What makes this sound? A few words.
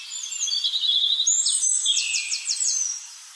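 songbird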